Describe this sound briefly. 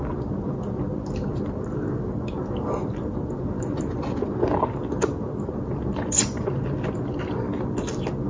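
A person chewing and eating mouthfuls of spaghetti carbonara, with scattered short clicks.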